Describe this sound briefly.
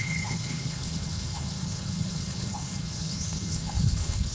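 Outdoor bird calls.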